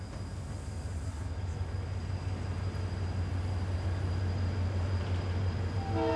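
A passenger train standing at the platform with a steady low hum from its engine. About five and a half seconds in, its horn sounds a long note of several tones together, signalling departure.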